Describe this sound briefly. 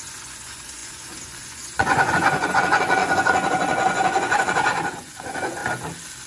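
Minced garlic sizzling in olive oil in a nonstick frying pan.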